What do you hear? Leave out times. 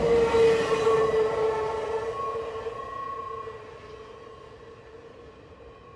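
Freight cars of an intermodal train rolling past on the rails, a steady rumble and rattle of wheels.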